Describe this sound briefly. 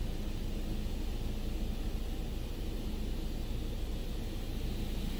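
Belanger Saber SL1 touchless car wash's on-board air-blade dryer blowing over the car, heard from inside the car as a steady low rumble with a few dull thumps.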